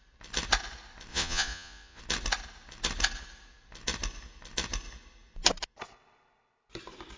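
Embossing label maker punching out letters: sharp mechanical clacks, about one every half second to second, then two lone clicks and a short scraping rustle near the end.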